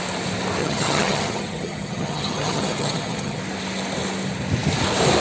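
Small Black Sea waves breaking and washing up over a shore of pebbles and shells, swelling and easing, with a bigger, louder wash about four and a half seconds in. A faint steady hum underneath stops about four and a half seconds in.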